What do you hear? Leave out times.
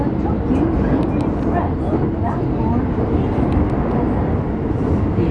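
Interior running noise of a Keisei 3000-series electric train at speed: a loud, steady rumble of wheels on rail and running gear, heard from inside the passenger car.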